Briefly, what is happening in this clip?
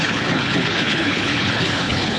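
Diesel-electric locomotive engine running loudly and steadily, a constant heavy engine drone with no change in pitch or level.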